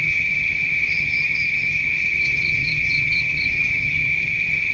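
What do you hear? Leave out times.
Insects, such as crickets, trilling steadily as one continuous high-pitched drone, with short runs of quicker, higher chirping pulses coming and going over it.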